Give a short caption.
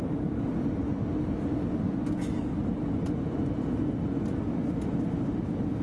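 Cabin noise of an Airbus A320 on final approach: a steady rush of engines and airflow.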